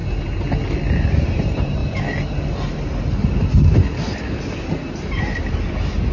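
LNER Class 800 Azuma train rolling slowly past on arrival, a steady low rumble of wheels on rail. Two short high-pitched squeals sound about two and five seconds in, and a low thump comes about four seconds in.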